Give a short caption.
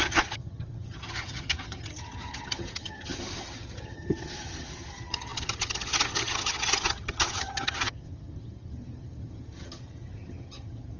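Leaves crinkling and crackling as they are handled, in two long bursts.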